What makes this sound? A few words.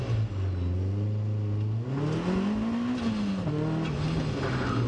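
car engine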